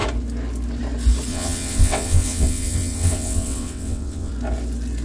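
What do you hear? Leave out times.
Pancakes sizzling in a nonstick frying pan while a spatula knocks and scrapes against the pan.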